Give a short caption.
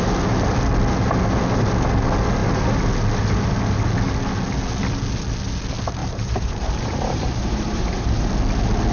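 Car driving slowly on city streets, heard from inside the car: a steady low engine and road rumble, with a faint engine hum whose pitch drifts up and down as the car speeds up and slows, and a few faint ticks.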